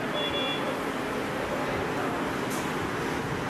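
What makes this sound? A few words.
background noise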